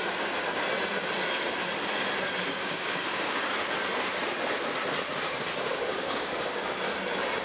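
Loaded coal hopper cars of a freight train rolling past, a steady rumble and clatter of steel wheels on rail with faint high-pitched wheel squeal over it.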